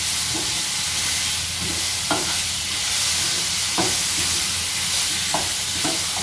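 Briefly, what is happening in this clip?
Spiced potato cubes sizzling steadily as they fry in a non-stick frying pan, with a spatula stirring and scraping them and now and then tapping the pan. The spices are being fried down with the potatoes.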